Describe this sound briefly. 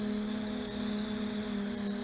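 Quadcopter's electric motors and propellers buzzing steadily in flight, heard from the onboard camera.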